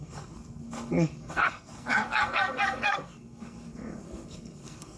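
Small dog barking in play: a short call and a sharp bark about one and a half seconds in, then a quick run of about six high yaps.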